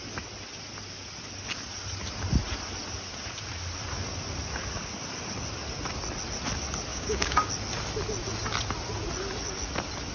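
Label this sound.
insects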